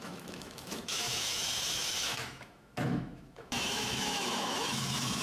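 Cordless drill-driver running, driving screws to fix a metal corner bracket into a chipboard drawer. It runs steadily for about a second, stops briefly, then runs again from about three seconds in. Before it, small metal hardware rattles as it is handled.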